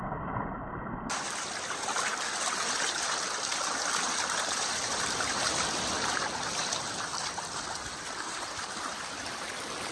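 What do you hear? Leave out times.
Swollen river rushing fast over a gravel bed in a steady noisy flow.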